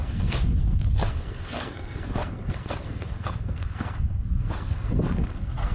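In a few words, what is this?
footsteps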